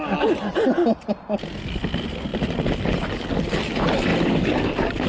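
Mountain bike rolling fast over rough, bumpy ground: tyre noise, rattling and knocks from the bike, with wind on the microphone. A short voice call at the start, then the riding noise takes over and grows denser about one and a half seconds in.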